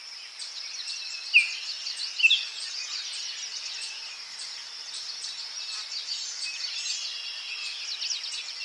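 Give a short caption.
Forest ambience.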